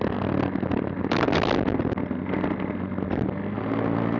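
A Tao Tao 50cc GY6 four-stroke scooter engine running steadily at speed in a left-hand lean, with wind on the microphone. About one and a half seconds in comes a harsh scraping burst as the center stand drags on the pavement.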